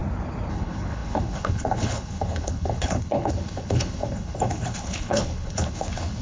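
Silicone spatula stirring and scraping thick choux pastry dough in a stainless steel bowl as beaten egg is worked in, with wet squelches and short knocks. It starts about a second in, with the sharpest knocks about three and five seconds in.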